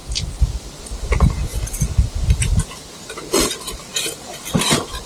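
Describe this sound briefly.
A hard-boiled egg being handled and shelled: a few faint, sharp clicks and crackles of eggshell, with low rumbling handling noise in between.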